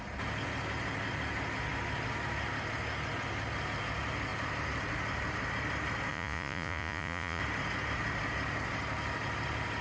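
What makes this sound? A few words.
truck engine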